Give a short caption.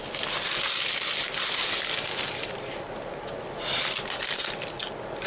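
Eating at a table.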